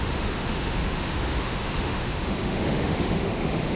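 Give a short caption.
Waterfall plunging down a rock face into a pool: a steady rush of falling water.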